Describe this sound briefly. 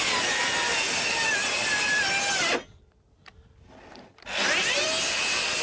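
Ryobi One+ HP 18V brushless 7-1/4-inch circular saw cutting 3/4-inch plywood.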